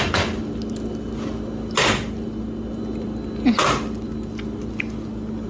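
Cookware being handled at the stove: four sharp clinks and knocks against the skillet, two close together near the start, one about one and a half seconds in and one about three and a half seconds in. A steady low hum runs underneath.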